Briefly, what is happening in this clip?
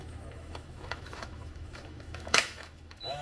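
Light handling noises as a bag of carrots is set into a food vacuum sealer.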